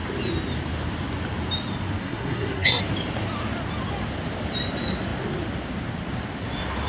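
Gulls giving short, high calls about half a dozen times, the loudest about two and a half seconds in, over a steady low rumble.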